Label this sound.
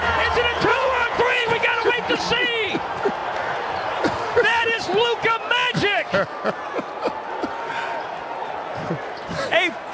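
sneaker squeaks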